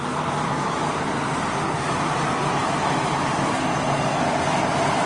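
Steady jet roar from a C-17 Globemaster III on the ramp, growing slightly louder, then cutting off suddenly at the end.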